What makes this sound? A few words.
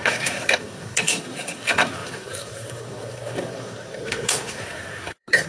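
angle grinder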